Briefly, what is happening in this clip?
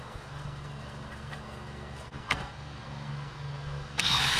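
DeWalt cordless power tool spinning a socket onto a new rear axle nut.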